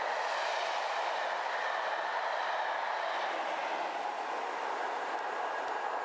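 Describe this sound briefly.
Passenger train passing close at speed.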